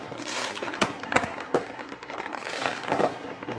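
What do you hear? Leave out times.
Fireworks going off overhead in a rapid series of bangs and crackles.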